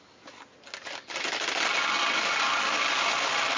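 A few light handling clicks, then the NC TPB carpet binding machine, a chainstitch sewing machine, starts about a second in. It runs steadily, sewing binding tape onto the carpet edge.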